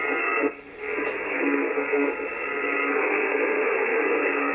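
Malahit DSP SDR receiver playing medium-wave AM static on 828 kHz, with a weak daytime station barely above the noise and noise reduction off. The hiss is cut off in the treble by the receiver's filter and carries faint steady whistles. It drops out briefly about a second in while the set is being tuned, then holds steady.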